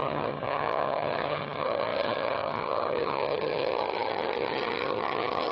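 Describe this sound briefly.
Boeing F/A-18 Super Hornet's twin General Electric F414 jet engines running at display power: a loud, steady jet roar whose tone shifts slowly as the jet turns overhead.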